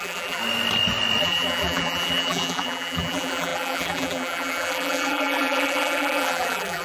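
Electric hand mixer beating cake batter of egg yolks, oil, milk and flour. Its motor whines up to speed at the start, runs steadily with a few clicks, and winds down near the end.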